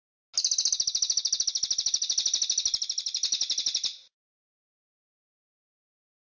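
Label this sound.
crested jay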